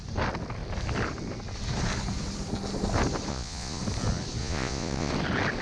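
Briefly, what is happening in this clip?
Wind buffeting an action camera's microphone during a downhill ski run, a continuous rushing noise with skis sliding through soft snow.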